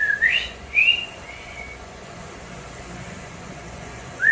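A person whistling to a pet caique: a few short whistled notes that glide up and down in the first two seconds, then one short falling whistle near the end.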